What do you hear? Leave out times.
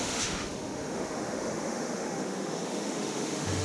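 Fast mountain river rapids rushing over rocks: a steady, loud wash of water noise.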